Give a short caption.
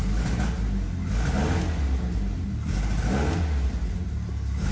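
A 1971 MG Midget's 1275cc four-cylinder engine running roughly and misfiring at about 1500 to 2000 rpm, its revs surging up and down unevenly. The misfire is from a spark fault: loose spark plug leads not making good contact, plus a problem with the ignition coil.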